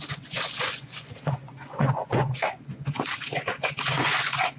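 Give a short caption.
Plastic shrink wrap crinkling and a cardboard tear strip ripping as a sealed trading-card hobby box is opened and its foil packs are handled. Faint, irregular rustles and rips with short pauses.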